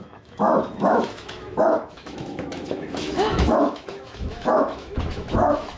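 Small dogs barking in short, sharp barks, about six of them spread over a few seconds, as they greet someone coming in the door.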